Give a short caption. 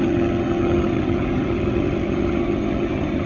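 Motorcycle engine running steadily under load in first gear on a climb.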